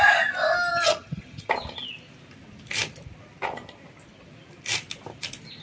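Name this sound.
rooster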